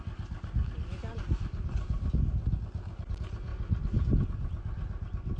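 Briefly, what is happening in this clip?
Motorcycle engine running with a steady, even beat and a few louder swells.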